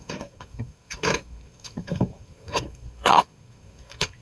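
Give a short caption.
Irregular scattered clicks, taps and brief rustles.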